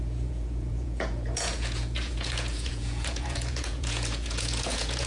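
Clear plastic parts bag crinkling as it is handled and opened, starting about one and a half seconds in and going on in dense irregular crackles, over a low steady hum.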